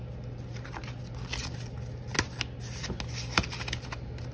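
Paper bills and a tracker card being handled and slid into a laminated plastic cash envelope: soft rustling with scattered sharp clicks, two louder ones about two and a half and three and a half seconds in, over a steady low hum.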